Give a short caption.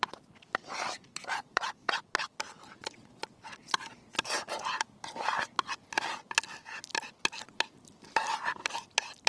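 A metal spoon scraping and tapping against a bowl and a small stainless steel pan as thick pumpkin pie filling is spooned into a pie crust: a run of short scrapes and sharp clicks.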